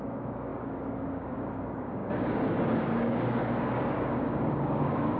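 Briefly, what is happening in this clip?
Street traffic noise.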